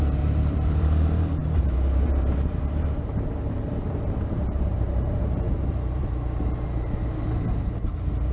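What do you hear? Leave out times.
Motorcycle engine running under way, its note rising and falling with the throttle, over heavy wind buffeting on the microphone.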